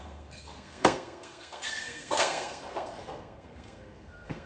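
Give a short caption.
Fluorescent light tubes smashed by hand one after another.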